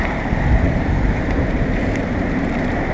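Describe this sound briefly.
Wind on the microphone of a bicycle-mounted camera while riding, with tyre and road noise and a few small rattling clicks from the bike.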